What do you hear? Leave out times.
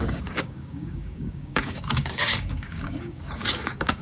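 Tarot cards of fairly thick cardstock handled one by one.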